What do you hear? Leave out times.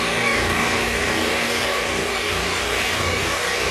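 Turbosawmill M12 Warrior 12-inch swingblade sawmill running steadily, its engine under load as the circular blade saws along the log while the carriage travels down the rails.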